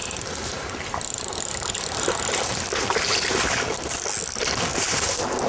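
Fly reel clicking rapidly in uneven runs as line is worked on and off the spool while a hooked salmon is played, the clicks strongest in the second half.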